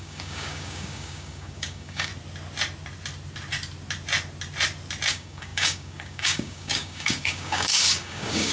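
Pencil and wooden bucksaw frame being handled while marking out: a run of short pencil strokes and taps on the wood, about two a second and growing louder. Near the end comes a louder clatter and scrape of wood as the frame's upright is pulled apart from its crosspiece.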